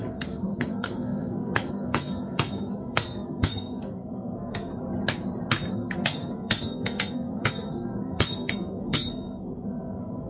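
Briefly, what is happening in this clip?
Hand hammer striking a quarter-inch mild steel plate on an anvil, dishing it into a candle cup.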